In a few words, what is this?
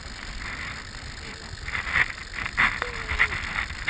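footsteps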